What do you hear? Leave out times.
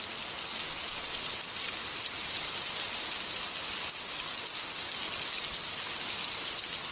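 Heavy downpour: a steady, even hiss of rain pouring onto the road, pavement and grass, with scattered drop impacts.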